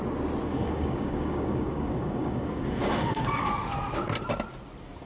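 Car on the move, a steady low road and engine noise, with a few sharp knocks and clicks about three to four and a half seconds in.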